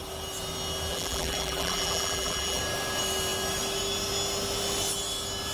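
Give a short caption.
Wet-and-dry vacuum running steadily with a constant whine, its upholstery nozzle rubbing across a damp fabric car seat to suck out cleaning foam and lifted dirt.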